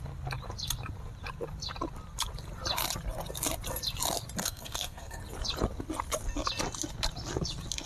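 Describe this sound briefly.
Close-up eating sounds from two people: irregular wet chewing, lip smacks and slurps of instant noodles, with crisp bites into lettuce leaves.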